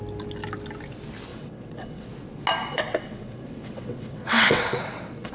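Milk being poured from a small enamel saucepan into a drinking glass: soft liquid sounds, two sharp clinks about two and a half seconds in, and a short rush of noise near the end.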